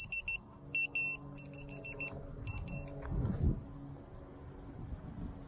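ViFLY Beacon lost-model alarm buzzer beeping rapidly in short bursts of high-pitched beeps, set off by its movement-triggered anti-theft ("stealing") mode as it is picked up and tossed. The beeps stop about three seconds in.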